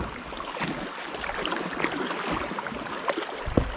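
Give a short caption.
Kayak paddle strokes dipping and pulling through lake water.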